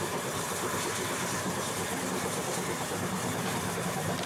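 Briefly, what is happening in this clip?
Standing Hunslet Austerity 0-6-0 saddle tank steam locomotive hissing steady steam from its cylinders.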